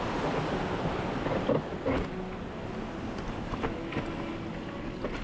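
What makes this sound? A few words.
bicycle ride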